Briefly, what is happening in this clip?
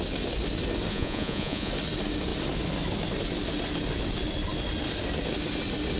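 Freight train cars rolling past at close range: steel wheels clicking over the rail joints with a steady heavy rumble.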